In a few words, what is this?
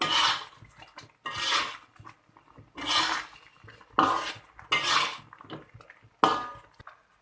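spatula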